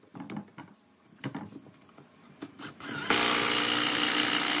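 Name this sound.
impact driver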